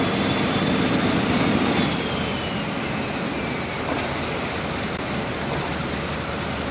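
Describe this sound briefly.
HO-scale model trains running on the track.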